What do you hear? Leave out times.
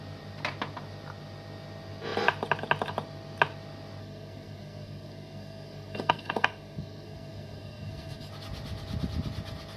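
A steady mechanical hum, with clusters of sharp clicks and light scraping and rubbing as a small hand tool works on a circuit board's surface.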